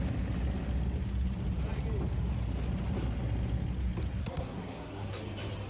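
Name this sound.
boat engine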